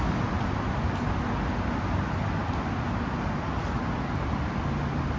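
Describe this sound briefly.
Steady city street traffic: a continuous low rumble of car engines and tyres, with a few faint ticks.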